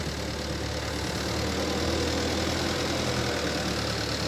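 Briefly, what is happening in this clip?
Delivery truck's engine running steadily, with a couple of short knocks.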